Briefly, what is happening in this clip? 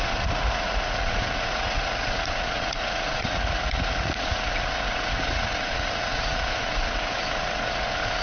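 Twin 12V electric air compressors running steadily, inflating the tent's air beams, with a constant hum.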